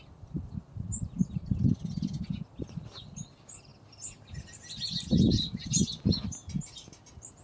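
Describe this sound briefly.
Small songbirds chirping around a feeding station, many short, high calls scattered throughout.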